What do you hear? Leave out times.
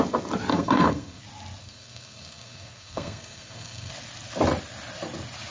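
A silicone spatula stirring and scraping thick urad dal as it fries in a nonstick pot, over a faint sizzle of oil.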